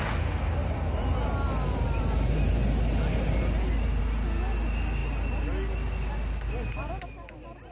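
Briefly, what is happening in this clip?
Many tall fountain jets rushing, a steady loud spray with a heavy rumble, under indistinct crowd voices.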